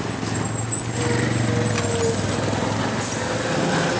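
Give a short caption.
Road traffic going past at close range, motor vehicles and a motorcycle.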